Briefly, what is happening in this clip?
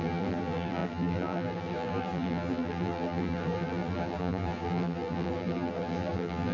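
Cabin noise of a Boeing 777 taxiing in at low speed with its engines at idle: a steady hum carrying a constant whine.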